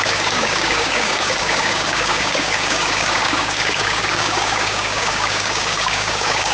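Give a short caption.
Shallow stream trickling steadily over rocks.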